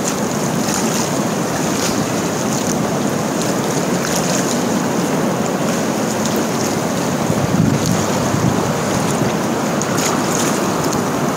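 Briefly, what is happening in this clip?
Steady wind noise on the microphone over lake water lapping.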